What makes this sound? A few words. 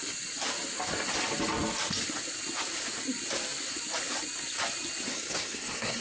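clicks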